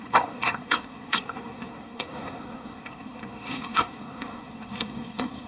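Light, irregular clicks and rattles of a bimini top's support strap and its buckle being handled and pulled tight, the loudest click about four seconds in.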